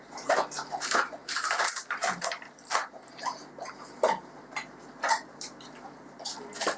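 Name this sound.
food handling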